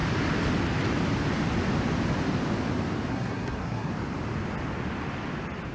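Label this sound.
ocean surf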